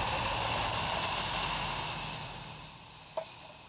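Water poured onto hot, freshly roasted acorn meal in a camp mug, sizzling and hissing and dying away over about three seconds. A small click comes near the end.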